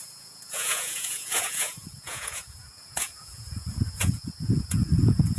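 Dry bamboo leaves and litter rustling as bamboo poles are handled, then a machete chopping at grassy ground: a few sharp knocks and bursts of dull thuds in the second half. Crickets chirp steadily throughout.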